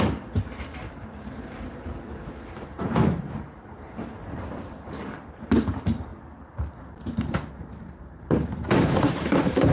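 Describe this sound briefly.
Hollow plastic knocks and clunks from a condenser tumble dryer being handled: single clunks from the door being swung open.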